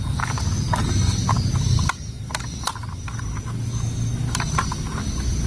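Sharp plastic clicks and taps from a toy locomotive's plastic body being turned over and fiddled with in the hands, scattered irregularly, over a steady low rumble.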